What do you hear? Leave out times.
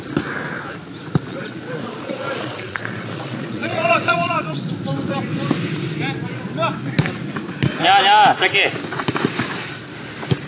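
Football being kicked on an artificial-turf pitch during a small-sided game: several sharp thuds of boot on ball, with short shouts from players scattered through.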